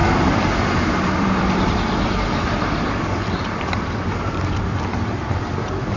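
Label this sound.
car engine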